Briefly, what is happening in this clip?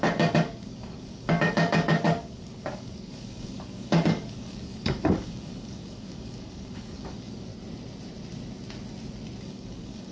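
Chopped onions, celery and carrots sizzling in a cast-iron skillet while a spatula stirs them, with a few light taps on the pan.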